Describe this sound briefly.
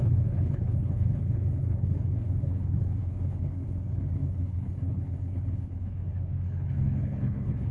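Truck's diesel engine running at road speed, heard from inside the cab.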